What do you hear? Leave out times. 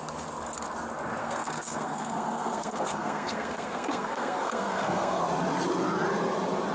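Outdoor traffic noise with scattered clicks and rattles as a Chevrolet police SUV's driver door is opened.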